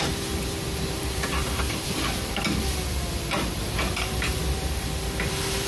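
Long-handled ratchet wrench clicking in a few irregular strokes as it turns the rear bolt of a car's lower control arm, over a steady hum.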